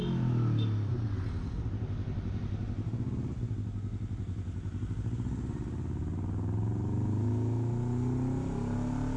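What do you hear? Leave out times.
Honda CBR250RR parallel-twin engine running through a Leovince LV One slip-on exhaust with its dB killer fitted, ridden at low speed. The engine note rises and falls repeatedly with the throttle.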